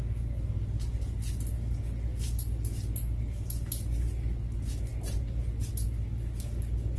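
Hands pressing and squeezing seasoned minced meat onto a wooden skewer, giving short, irregular clicks and smacks over a steady low hum.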